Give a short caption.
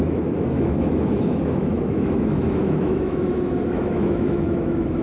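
An 81-717.5P metro train running through a tunnel, heard from inside the car: a loud steady roar of wheels and running gear, with clicks from the rail joints.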